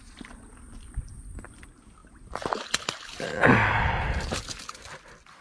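A small juvenile snook on the line, splashing at the water's surface, with scattered light clicks and handling noises. About two and a half to three and a half seconds in comes a louder burst of rustling and scuffling as the fish is hauled up out of the water onto the grassy bank.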